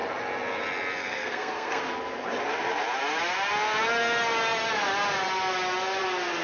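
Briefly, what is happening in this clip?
Several MotoGP racing motorcycles running on the straight in a group, their engines blending together.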